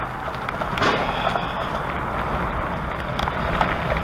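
Bikepacking bicycle rolling along a trail: a steady rush of tyre noise with a few sharp rattles, near 1 s, 4 s and just before the end.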